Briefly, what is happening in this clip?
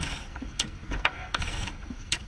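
4 hp York hit-and-miss gas engine slowing down.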